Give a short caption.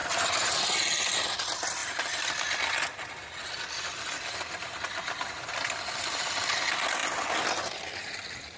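Toy-grade BMW RC car with an added sprint motor driving in several short surges over gritty tarmac. The electric motor whines and the tyres scrape and crunch over loose grit, with scattered small clicks and rattles.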